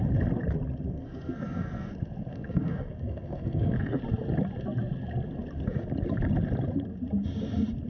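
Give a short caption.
Scuba regulator breathing heard underwater.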